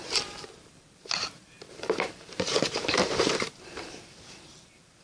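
Knife cutting and scraping at a cardboard toy box, with crinkling and tearing of the packaging in several short bursts; the sharpest snap comes about a second in.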